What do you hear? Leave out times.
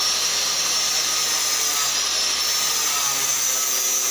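Woodworking power saw running off-camera, cutting wood: a steady high whine that dips in pitch several times as the blade takes the load.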